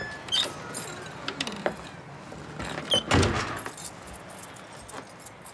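A bunch of keys jangling and clicking as someone comes in, with one loud thump a little over three seconds in.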